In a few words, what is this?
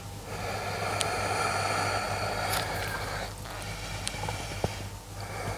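breathing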